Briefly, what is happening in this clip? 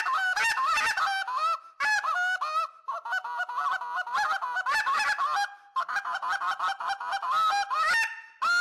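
Coles Carnage Collector short-reed goose call with a shaved reed, blown loudly in about six fast runs of clucks and honks. Each note breaks sharply between a low and a high tone.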